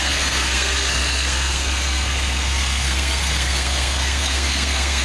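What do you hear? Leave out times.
Diesel engine of a Hino 500 tanker truck running steadily at low revs as the truck creeps slowly past, with a constant low rumble under a steady hiss.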